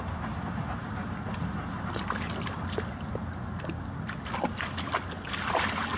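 Two German Shepherds moving through grass and brush: a steady rustling noise, with a few short sharp clicks and squeaks in the second half.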